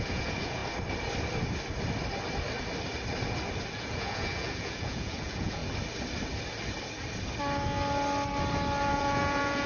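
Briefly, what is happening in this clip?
Express train coaches rolling past a platform: a steady loud rumble with wheels clicking over the rail joints.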